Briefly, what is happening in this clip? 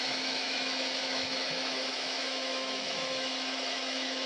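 CNC router's high-speed spindle motor running with a steady whine as the bit carves wood, with small shifts in pitch now and then.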